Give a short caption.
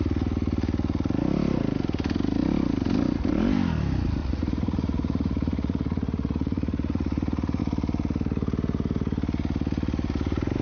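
Off-road dirt bike engine running continuously while riding, its pitch rising and falling with the throttle, with frequent short knocks and rattles.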